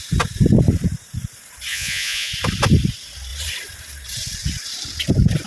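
Pork belly sizzling on a hot grill as pieces are laid on with tongs: three spells of hissing, each about a second long. Wind gusts on the microphone give low rumbles in between.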